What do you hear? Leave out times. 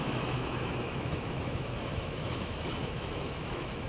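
Freight train of tank wagons rolling past close by, a steady rumble of wheels on the rails.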